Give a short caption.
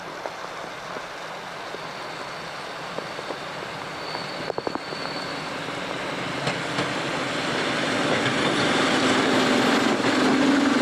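Passenger train approaching and running past along a station platform. Its noise grows steadily louder as it comes close.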